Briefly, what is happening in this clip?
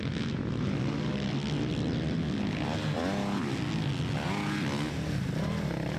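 Motocross dirt bike engines revving up and down through the gears, several pitches overlapping and sliding at once.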